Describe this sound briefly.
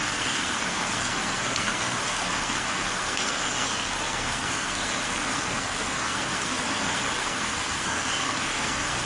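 Onions and green capsicum in a thin sauce sizzling and bubbling in a pan: a steady hiss with a few faint ticks.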